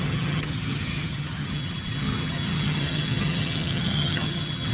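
Steady low rumble of road traffic and running motor-vehicle engines, with a faint high steady whine over it.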